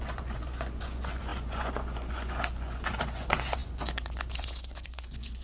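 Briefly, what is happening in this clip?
Plastic wrapper of a Topps Archives baseball card pack crinkling and tearing as the pack is torn open and handled, with the cards rustling. The crackling comes in dense spurts.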